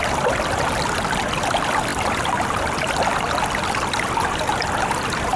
Sauclières, France - Stream
A small stream in the forest of Sauclières. This is a very quiet place.
Nant, France, 1 May 2016